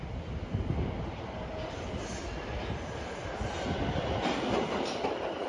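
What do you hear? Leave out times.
New York City Subway L train pulling into an underground station, its wheels clattering over the rails with clicks at the rail joints and a light high squeal, growing louder as the cars come alongside.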